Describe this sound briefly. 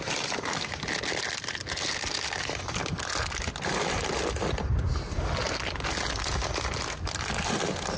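Plastic bags of frozen vegetables crinkling and rustling as they are handled and packed into a chest-style fridge-freezer.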